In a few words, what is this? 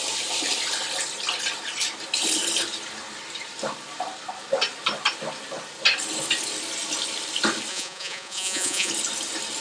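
shower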